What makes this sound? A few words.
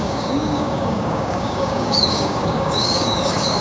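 bird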